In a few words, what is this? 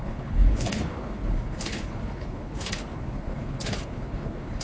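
ticking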